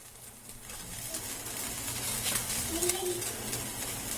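Noodles sizzling in water in a hot frying pan, the hiss building after about a second, with light clicks of metal tongs against the pan as the noodles are broken up. A faint short call sounds about three seconds in.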